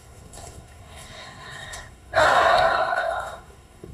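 A woman's quiet breathing, then an audible sigh about two and a half seconds in that starts suddenly and fades away over about a second.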